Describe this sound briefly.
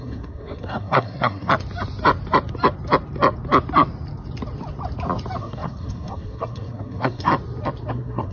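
Domestic ducks quacking over and over in quick runs of short calls, with a steady low hum underneath.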